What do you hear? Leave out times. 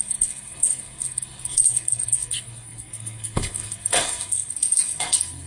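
Small metal pieces jingling and jangling steadily, broken by scattered clicks and a few sharp knocks.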